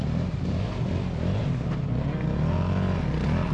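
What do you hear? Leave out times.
Dirt bike engine running.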